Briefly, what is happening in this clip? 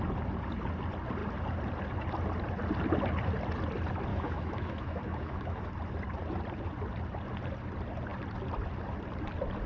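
Motor of a Vibe Yellowfin 100 kayak driving it along.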